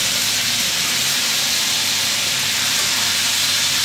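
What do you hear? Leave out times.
Chicken wings deep-frying in a wok of hot sunflower oil: a steady sizzle of bubbling oil.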